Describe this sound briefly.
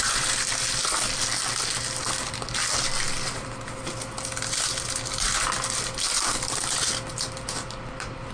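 Foil trading-card packs being torn open by hand and the foil wrappers crinkled, in an irregular run of crackling and tearing, under a faint steady hum.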